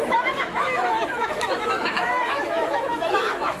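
A group of women chattering and laughing all at once, many voices overlapping, with a voice calling out "down" near the end.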